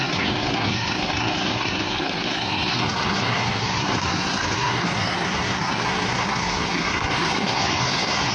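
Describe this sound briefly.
Tractor diesel engines of a Belarus and a Massey Ferguson 385 running under load as they pull together.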